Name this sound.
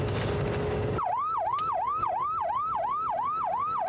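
police siren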